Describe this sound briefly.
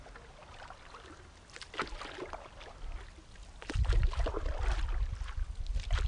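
Paddles dipping and pulling through calm water as a canoe is paddled along.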